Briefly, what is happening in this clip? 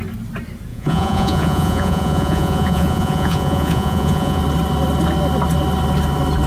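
Small electric motor of a mini LG front-loading demo washing machine running with a steady hum and a few held tones.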